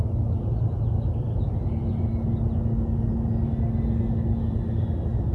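DJI Avata FPV drone's motors and propellers in flight: a steady low rumble with a faint whine that rises and falls in pitch near the start and holds steady through the middle.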